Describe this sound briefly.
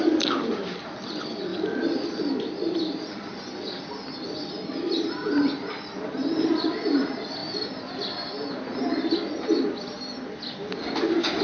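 A flock of domestic pigeons cooing continuously while feeding.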